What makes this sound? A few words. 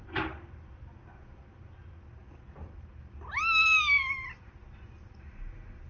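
kitten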